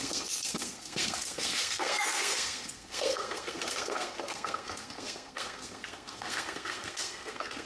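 Two dogs eating dry food from stainless-steel bowls: a string of short clicks and clinks as muzzles, collar tags and kibble knock against the metal bowls, with a louder rattling burst about one and a half seconds in.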